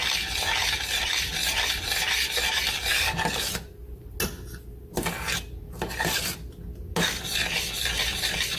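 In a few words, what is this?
spoon stirring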